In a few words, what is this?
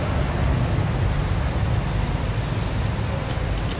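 insects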